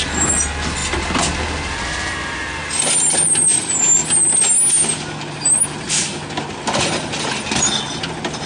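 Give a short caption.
Natural-gas automated side-loader garbage truck working a curbside pickup. The engine runs steadily while the hydraulic arm grabs, lifts and tips a wheeled trash cart.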